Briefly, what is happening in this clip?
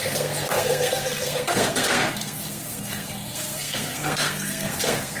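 Dishes and cutlery clattering at a kitchen sink.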